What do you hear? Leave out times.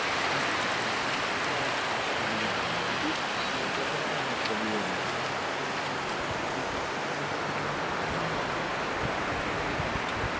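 Steady rushing of a river over rocks, a constant even hiss, with faint voices under it.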